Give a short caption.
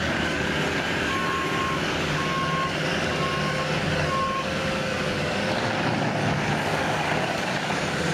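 Bobcat S750 skid steer's diesel engine running steadily as the machine drives.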